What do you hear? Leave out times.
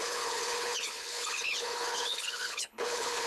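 Electric blender motor running with a steady whine, blending a liquid mixture.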